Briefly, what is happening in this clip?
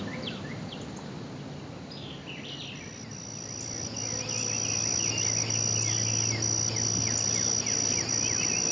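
Insects buzzing with a steady high whine, with short bird chirps scattered through.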